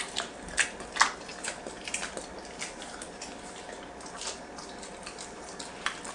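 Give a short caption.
Dog eating raw food off a hardwood floor.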